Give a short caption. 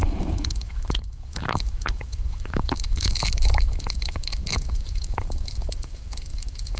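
Underwater sound picked up by the camera: water rushing and gurgling as a diver struggles with an octopus, over a steady low rumble, with scattered sharp clicks and knocks.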